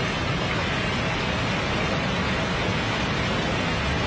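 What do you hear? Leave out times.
Steady, loud rattling rush of rounded river stones sliding down a large pile and clattering into a chute.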